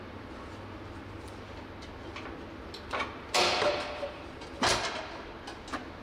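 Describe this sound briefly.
Scattered clanks, clicks and scrapes of hand tools and metal parts while a stainless dual-tip exhaust is fitted to a side-by-side's frame.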